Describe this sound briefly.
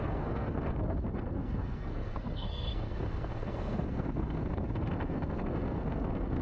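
Wind buffeting the microphone over a motorcycle running steadily at road speed, heard from the pillion seat.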